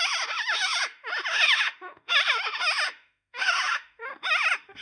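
Monk parakeets calling in fast, harsh chatter with quick rises and falls in pitch. The calling runs unbroken for about a second and a half, then comes in short bouts with brief pauses.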